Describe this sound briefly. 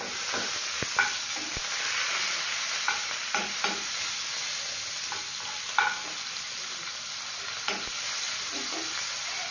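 Sliced onions frying in hot oil in a black pan, sizzling steadily.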